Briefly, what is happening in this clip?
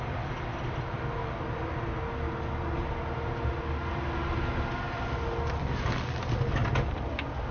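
Excavator's diesel engine running steadily under work, with tones that rise and fall in pitch now and then.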